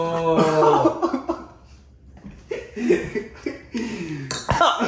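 A man coughing and spluttering from the chili burn after swallowing a shot of mixed hot sauce, habanero and lime, with a long held vocal sound in the first second.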